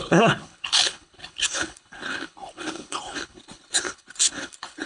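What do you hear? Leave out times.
Irregular close crunching and crackling right at the phone, as a crunchy snack is eaten from its plastic bag.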